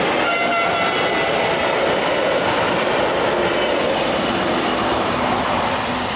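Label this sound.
train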